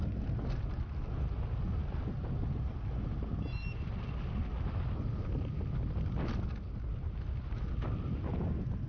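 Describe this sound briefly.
Wind buffeting the microphone on a moving e-mountain bike, a heavy low rumble with scattered knocks and rattles from the ride.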